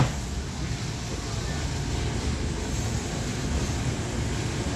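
Steady low rumble and hiss of a large warehouse store's background noise picked up by a handheld phone while walking an aisle, with one sharp thump just after the start.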